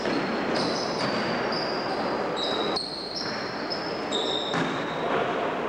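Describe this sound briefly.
Basketball being played in an echoing gym: the ball bouncing, players' running footsteps, and many short high sneaker squeaks on the court floor.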